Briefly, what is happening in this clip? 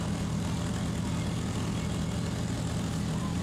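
Turbocharged drag car's engine idling loud and steady, with no revving.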